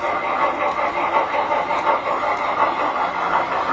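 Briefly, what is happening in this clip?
Tinplate model trains, among them a Lionel steam locomotive, running on metal track.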